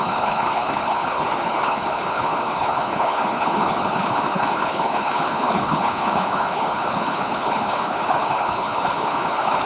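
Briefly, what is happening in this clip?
Jet noise from an F-22 Raptor's twin Pratt & Whitney F119 turbofans as the fighter manoeuvres overhead: a loud, steady rush with whining tones that slowly drift in pitch.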